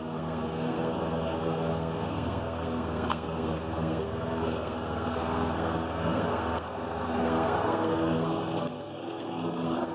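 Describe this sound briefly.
Husqvarna LC 153S lawn mower with a Briggs & Stratton 675EX single-cylinder engine, running steadily while cutting short young grass.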